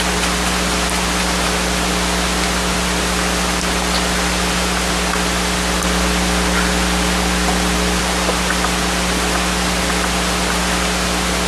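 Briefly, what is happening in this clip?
Steady hiss with an electrical hum, and a few faint, scattered clicks of a small screwdriver fitting screws into a laptop's board.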